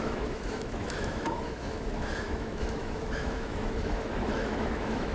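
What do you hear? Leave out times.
A fat bike ridden at race pace: steady wind rush on the camera microphone mixed with tyre and drivetrain noise, and a few light clicks.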